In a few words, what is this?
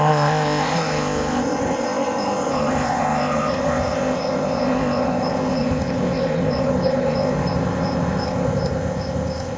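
tornado siren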